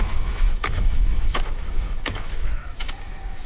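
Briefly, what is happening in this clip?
Garden hoe chopping into the soil while hilling up a row of potatoes.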